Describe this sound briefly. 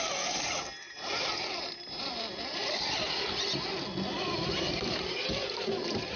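Creek water trickling over rocks, with small clicks and knocks of hard tyres on stone.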